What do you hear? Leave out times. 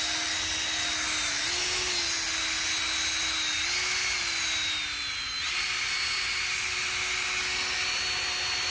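A handheld power tool running continuously while it cleans a cylinder head. Its steady whine sags in pitch several times as it is pressed into the work.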